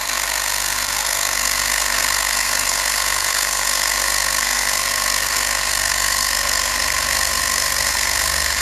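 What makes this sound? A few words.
Stirling engine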